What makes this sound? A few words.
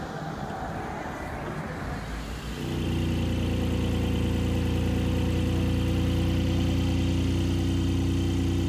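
car engine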